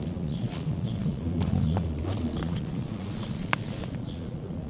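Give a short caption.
Steady high-pitched shrilling of insects.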